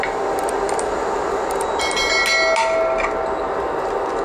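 A stainless steel plate clinks and rings briefly about two and a half seconds in, over a steady hiss. Light knocks of a wooden spoon against the wok and its vegetables.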